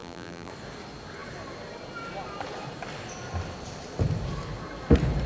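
Dull thuds of a wushu athlete's feet and body striking the padded competition carpet: a few soft thumps about four seconds in and a sharper one near the end, with quiet hall ambience between.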